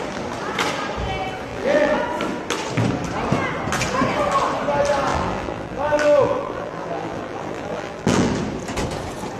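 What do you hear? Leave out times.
Inline hockey game in an indoor rink: indistinct voices and shouts of spectators and players throughout, with repeated sharp clacks and thuds of sticks and puck against each other and the boards.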